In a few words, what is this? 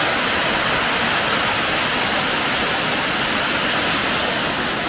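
river weir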